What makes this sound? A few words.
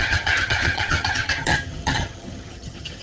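spoon in mug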